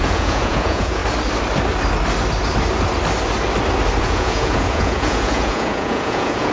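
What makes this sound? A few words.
street noise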